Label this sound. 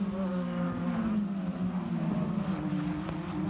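race car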